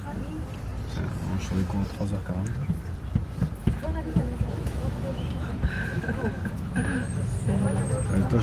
France, Perpignan, on board a bus / a bord d'un bus - On board a bus / A bord d'un bus
On board a bus at the bus stop.
Listen to the signal level rising.
At first, almost no background noise except people's conversations. Then the radio goes up as the driver switches on the ignition (+17 dB), then he turns on the air conditioning and starts driving (+6 dB).
September 2009